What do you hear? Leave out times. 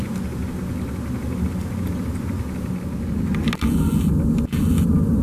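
Steady low background rumble with a hum.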